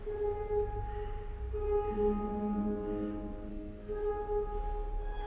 the Dominican Monastery, Ptuj - cloister, ambience
harp, steps, small talks, birds from outside ...
Ptuj, Slovenia